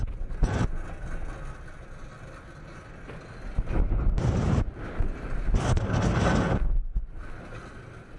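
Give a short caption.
SDC Windstorm steel roller coaster in motion: wind rushing over the microphone and the car's wheels rumbling on the track.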